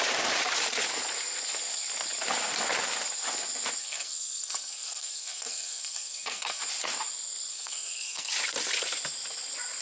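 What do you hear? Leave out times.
Insects droning steadily at a high pitch in the background.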